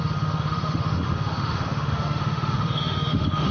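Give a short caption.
Motor vehicle engine running steadily as it travels along the road, a dense low rumble.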